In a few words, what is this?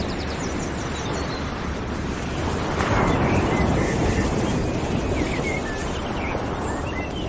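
nature ambience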